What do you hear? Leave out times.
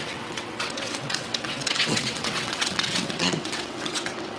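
A potbellied piglet's hooves clicking and scuffing on a hardwood floor as she pushes an apple along it with her snout, with many irregular taps and knocks.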